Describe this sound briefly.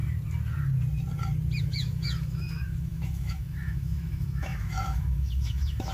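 Birds calling outdoors: short high chirps and scattered call notes over a steady low rumble.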